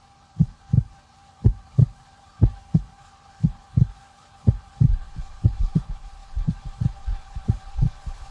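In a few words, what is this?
background music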